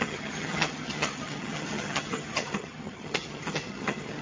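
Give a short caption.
State Railway of Thailand passenger coaches rolling past close by, their steel wheels clacking over the rail joints in a continual run of sharp clicks over a steady rumble.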